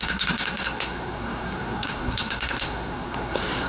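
Fire button of a Wismec Luxotic MF box mod clicked rapidly in two quick runs, one at the start and one about two seconds in: the five-click sequence that switches the mod off and on.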